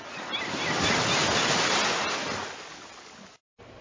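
Ocean wave surging and breaking: a rush of water noise that swells to a peak about one and a half seconds in, then fades away and stops just before the end.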